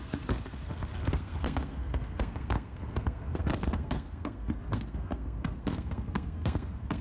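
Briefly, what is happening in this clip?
Fireworks display: aerial shells bursting in a rapid, continuous barrage of bangs over a deep rumble.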